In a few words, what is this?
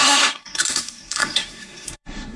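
multi-tool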